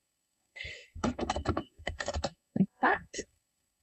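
Typing on a computer keyboard: a quick run of about ten keystrokes, entering values into a field, followed by a couple more keystrokes. About three seconds in there is a short wordless vocal sound.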